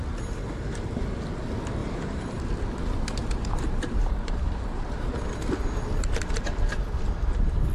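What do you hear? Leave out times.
Road traffic heard from a bicycle riding among cars, with wind rumble on the microphone and scattered clicks.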